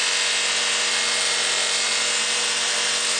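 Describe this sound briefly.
Corded Skil jigsaw cutting sheet steel along a traced line.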